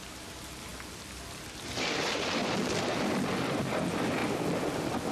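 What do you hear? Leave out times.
Rain fades in from silence.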